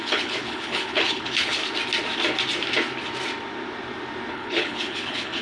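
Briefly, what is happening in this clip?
Fingers rubbing oil over the paper lining of a cake tin.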